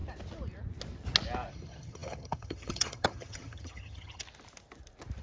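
Pump-action airpot thermos being pumped by hand, with several sharp clicks and knocks as hot chocolate dispenses into a plastic mug.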